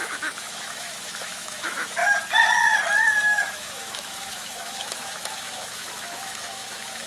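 A bird's single loud, drawn-out call with a stepped pitch, lasting about a second and a half and starting about two seconds in.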